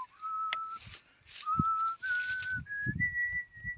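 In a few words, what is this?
whistling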